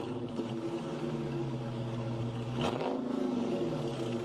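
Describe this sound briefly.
A 2019 Dodge Charger Scat Pack's 6.4-litre Hemi V8 starting up: a steady high tone.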